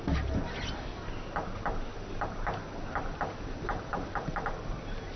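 Table tennis ball clicking sharply on the table and bats, a run of quick light clicks that come closer together toward the end.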